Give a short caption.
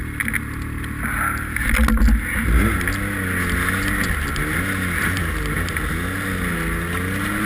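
Snowmobile engine running as it drives through deep snow.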